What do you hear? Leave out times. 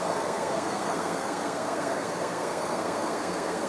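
Fiber laser marking machine with a rotary attachment running steadily while it marks a glass bottle: a loud, even whirring noise with a faint low hum.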